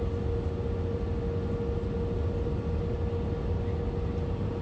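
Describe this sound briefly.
Jet airliner cabin noise heard from a window seat over the wing: a loud, steady rumble of turbofan engines and rushing air.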